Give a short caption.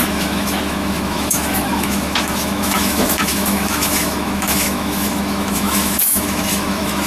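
Scattered light clicks and scrapes of a metal palette knife and hands working on a cardboard cake board while a cake is decorated.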